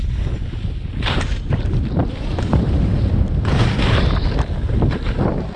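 Wind buffets the microphone as a constant low rumble. Skis hiss and scrape over packed snow in swells during the turns, about a second in and again around four seconds in.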